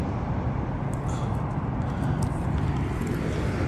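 Steady low rumble, with a few faint short rustles as a hand digs in soil and picks out a coin.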